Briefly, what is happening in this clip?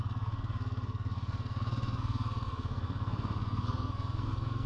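Off-road vehicle's engine running steadily under way, with small rises and falls in speed.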